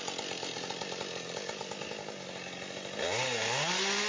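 Two-stroke chainsaw idling with a fast, even rhythm, then revving up near the end and holding at a higher steady pitch.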